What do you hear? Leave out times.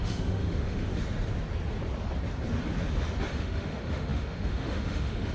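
Container wagons of a freight train rolling past close by: a steady rumble of steel wheels on the rails.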